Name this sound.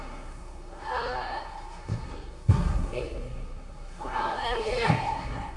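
football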